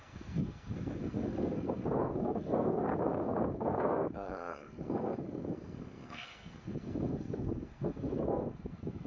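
Gusty wind buffeting the microphone, a loud, uneven rumble that swells and dips.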